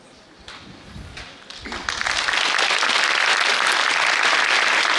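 Audience applause, starting about two seconds in and swelling quickly into steady clapping.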